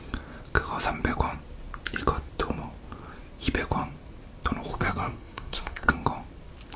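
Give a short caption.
Close-miked chewing of fried rice cakes (tteok), with many short wet mouth clicks, and whispering between bites.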